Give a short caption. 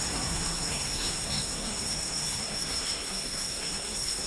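Crickets and other night insects trilling steadily in a continuous high-pitched drone, with faint short chirps scattered through it.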